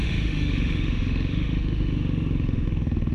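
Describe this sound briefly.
Beta 500 dual-sport motorcycle's single-cylinder four-stroke engine running through an FMF 4.1 muffler while riding.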